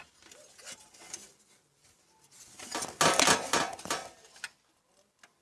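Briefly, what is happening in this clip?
Handling noise from a desktop motherboard being moved about by hand.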